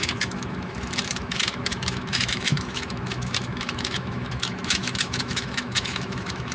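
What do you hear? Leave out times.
A plastic Pyraminx puzzle twisted rapidly by hand.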